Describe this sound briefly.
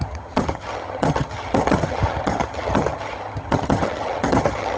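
Fireworks display heard from about 140 m.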